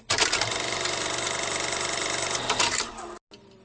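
A steady, rapid mechanical clatter starts with a click, runs about three seconds with a few louder knocks near the end, and cuts off suddenly. A faint falling tone follows.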